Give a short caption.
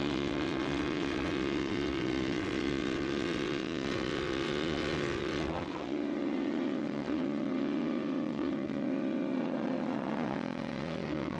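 A motorcycle engine running under way.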